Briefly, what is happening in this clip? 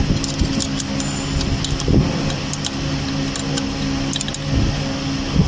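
Scattered light metallic clicks and clinks of hand tools working at an AC compressor clutch plate, over a steady low hum.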